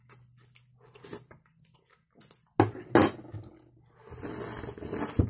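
Small spoon clicks and chewing, then two sharp knocks about two and a half seconds in. These are followed by a long, noisy slurp of thick kharcho soup with rice, drunk straight from the rim of a glass bowl and lasting about a second.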